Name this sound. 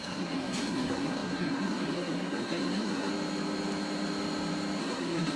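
welding arc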